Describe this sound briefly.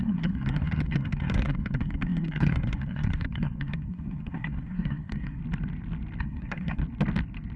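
Bicycle ridden along a bumpy woodland dirt trail, heard through a camera mounted on the bike.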